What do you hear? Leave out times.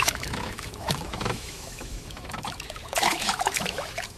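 Water splashing and sloshing in short, irregular bursts as hands and a netted trout move in a landing net at the side of a boat.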